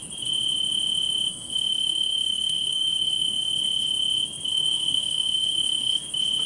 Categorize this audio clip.
Soundscapes > Nature